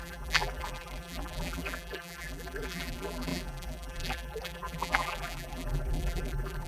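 A wooden canoe paddle dipping and pulling through calm water, with scattered small splashes and drips, over a low steady rumble.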